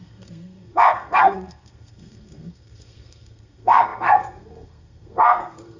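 A dog barking: five short barks, two quick pairs followed by a single bark near the end.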